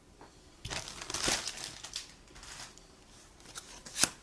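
Packaging around a simmer pot being pulled out and handled: about two seconds of crinkling and rustling starting about a second in, then a single sharp click near the end.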